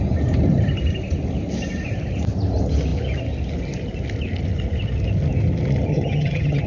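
Small birds chirping on and off over a low, steady outdoor rumble.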